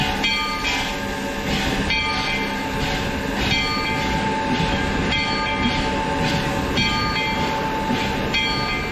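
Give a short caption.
Virginia & Truckee No. 25, a 4-4-0 steam locomotive, running slowly along the track, heard from a mount on the engine.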